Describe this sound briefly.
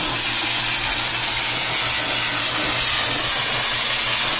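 Hopper texture gun spraying popcorn texture onto a ceiling: a steady loud hiss of compressed air and texture leaving the nozzle.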